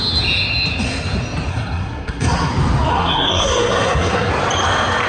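Gym din during indoor volleyball: brief high squeaks, like sneakers on a hardwood court, near the start and again later. A sharp thud of a ball comes a little under two and a half seconds in, over background voices in the echoing hall.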